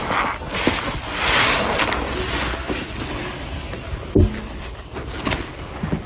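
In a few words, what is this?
sponge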